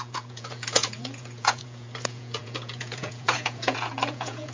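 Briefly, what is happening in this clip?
Irregular clicks and taps of small plastic toy parts being handled and fitted together, over a steady low hum.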